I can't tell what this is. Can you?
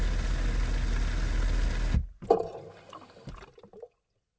dishwasher start stop short
The short sound of a dishwasher, starting, pumping water in the machine and stoping.
Recorded with the Sound Devices MixPre-6 recorder and the Oktava MK-012 microphone.